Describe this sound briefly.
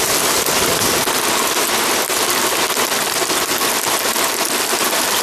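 Light rain falling on a pond: a faint, steady patter of small drops, with a few louder single drops now and then.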